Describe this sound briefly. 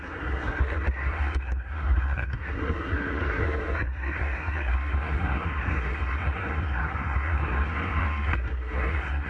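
Onboard sound of a small electric race kart at speed: the motor and drivetrain whine rises and falls in pitch as it speeds up and slows for the corners, over a heavy rumble of wind and vibration on the microphone.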